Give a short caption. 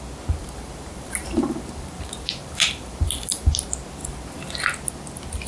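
Silicone spatula pressing and smearing softened butter in a glass bowl.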